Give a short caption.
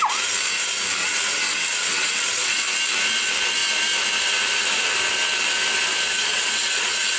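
Die grinder spinning an egg-shaped carbide burr under load, cutting and rounding the valve guide boss inside an aluminium cylinder-head port.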